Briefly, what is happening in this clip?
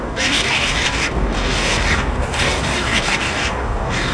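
Water splashing and sloshing in irregular bursts as a hooked largemouth bass is fought to the kayak.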